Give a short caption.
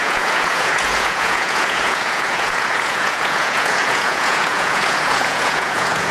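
Large audience applauding in a hall: dense, steady clapping.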